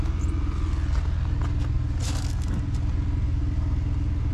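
A steady low mechanical drone like a running engine, with a short hiss from a hand spray bottle squirting about two seconds in.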